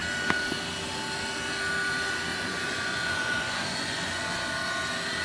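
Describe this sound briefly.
Canon CanoScan LiDE 400 flatbed scanner scanning a page.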